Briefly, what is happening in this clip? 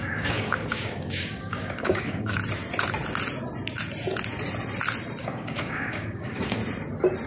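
Small cage birds in an aviary giving many short, irregular chirps and calls, with zebra finches among them.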